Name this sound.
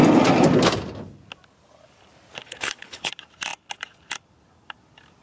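curtain rod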